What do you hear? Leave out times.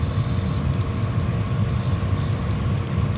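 Sapphire Scientific cleaning machine and its diesel water heater running with a steady low hum and a few constant tones, while hot water gushes from the outlet hose and splashes onto the pavement.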